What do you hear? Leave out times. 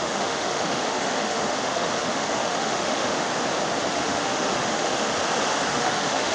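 Sea surf breaking and washing up a sandy beach, a steady rushing noise.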